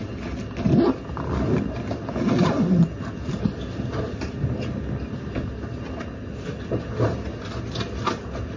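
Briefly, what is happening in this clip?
Handling sounds of packing a backpack and moving things on a desk and shelf: scattered knocks, clatters and rustles of books, a plastic bottle and a bag, over a steady low rumble.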